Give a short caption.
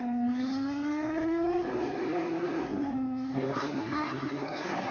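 Car engine revving hard over and over while the sedan drifts on a wet track, its pitch swinging up and down with each throttle stab as the rear wheels spin.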